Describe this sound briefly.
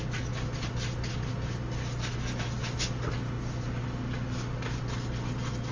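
A large 3/4-inch natural-hair flat watercolor brush swishing and scraping across watercolor paper in broad strokes, many short scratchy strokes one after another, over a steady low hum.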